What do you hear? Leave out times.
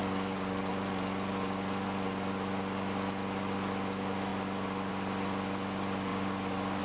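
Kohler XT650 engine on a new Toro self-propelled push mower, pull-started for its first run.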